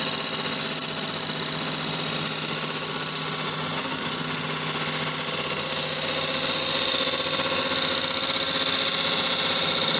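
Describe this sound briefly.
Bowl gouge taking a finishing cut on a spinning acacia bowl on a wood lathe: a steady hiss of wood being shaved, over the low hum of the lathe's motor.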